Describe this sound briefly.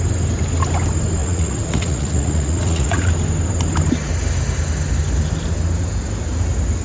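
Small engine-driven water pump running steadily at a distance, a low, even drone.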